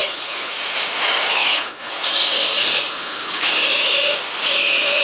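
Steel bar being filed by hand in repeated rasping strokes, about one a second, to take off its sharp corners.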